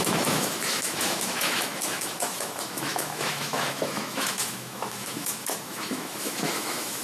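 Irregular run of light, sharp clicks and ticks, several a second, over a soft rustle near the start, thinning out in the second half.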